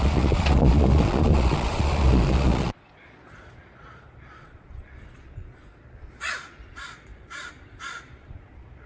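Wind buffeting the microphone over the motor of a small aluminium ferry boat under way, cut off suddenly about a third of the way in. After a quiet stretch, a crow caws four times about half a second apart.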